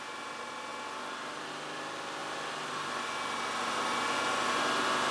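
Car engine running steadily at about 3,000 rpm, held at raised revs for a charging-system test, growing louder in the second half.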